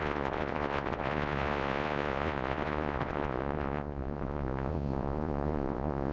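Loud, steady wind rush over the onboard camera's microphone on an FPV RC plane gliding with its motor throttled off, with no motor whine heard. The hiss turns duller about four seconds in.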